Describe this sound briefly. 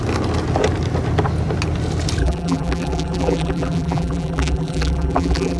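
A gill net being hauled by hand over the side of a wooden boat: irregular splashes, drips and knocks as wet net and floats come over the gunwale and land on the deck. A steady low motor hum runs underneath.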